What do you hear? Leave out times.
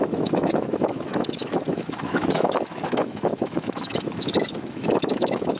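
A harnessed pony's hooves clip-clopping steadily on a dirt track as it pulls a cart, heard from on board the cart.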